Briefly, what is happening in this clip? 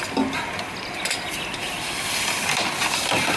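A 3/4-inch ratchet and socket driving a 4-foot helical earth anchor into the ground: irregular metallic clicks and clanks, some in quick runs, as the handle is worked back and forth against a stiff anchor.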